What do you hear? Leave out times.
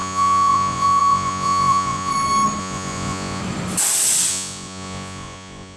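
Tow truck backing up.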